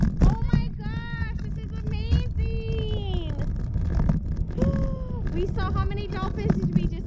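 Excited voices calling out in long, drawn-out, wordless exclamations, over a steady rumble of wind on the microphone.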